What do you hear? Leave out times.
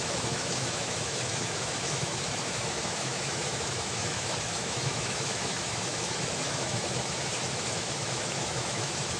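Water in an irrigation channel flowing steadily out from a culvert under a small bridge, an even, unbroken rushing noise.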